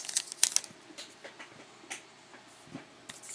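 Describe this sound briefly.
Trading cards handled with scattered light clicks and rustles.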